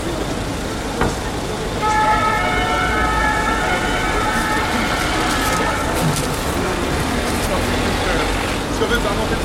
Bd Félix Faure, Saint-Denis, France - Corner of Bld Félix Faure & R. Gabriel Péri
This recording is one of a series of recording mapping the changing soundscape of Saint-Denis (Recorded with the internal microphones of a Tascam DR-40).